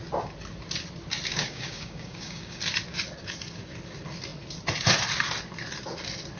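Plastic cling film crinkling faintly in short, scattered rustles as hands roll and tighten a bread log wrapped in it; the loudest rustle comes about four and a half seconds in.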